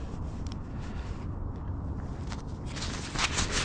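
Jacket fabric rustling and rubbing over the microphone as glasses are tucked into a pocket, a quick run of scratchy brushes in the second half, over a low steady rumble.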